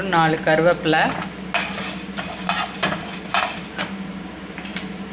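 Slotted steel spatula scraping and knocking against a frying pan while stirring roasting whole spices and curry leaves: a string of sharp scrapes and taps through the second half.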